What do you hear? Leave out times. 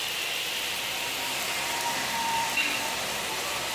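Heavy rain falling, mixed with the hiss of minibuses' and cars' tyres on the soaked road as they pass close by; a steady, unbroken wash of noise.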